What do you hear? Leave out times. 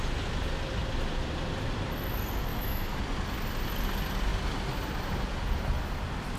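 Street traffic.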